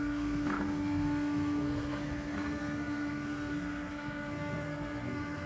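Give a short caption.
Automatic liquid filling line for jerrycans running.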